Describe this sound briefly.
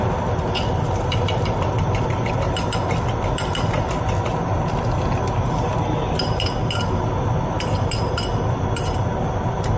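Oil and butter sizzling steadily in a nonstick frying pan on a gas burner.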